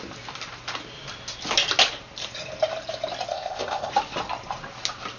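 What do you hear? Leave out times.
Clicks, clinks and rustles of tableware and paper being handled.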